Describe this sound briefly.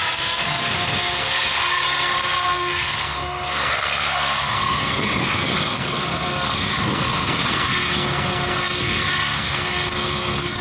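Tron 7.0 RC helicopter's electric Xnova brushless motor and rotor head whining at a steady pitch as it holds head speed.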